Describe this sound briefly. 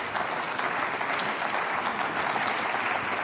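Parliamentary applause: many people in the plenary hall clapping steadily after a speech ends.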